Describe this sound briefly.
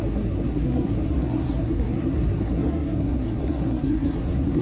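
Locomotive running light at line speed, heard from inside its cab: a steady hum over the low rumble of wheels on rail, with a few faint short high ticks.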